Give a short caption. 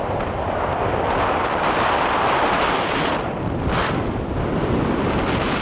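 Loud, steady rush of freefall wind buffeting the camera's microphone during a tandem skydive, swelling and easing a little from moment to moment.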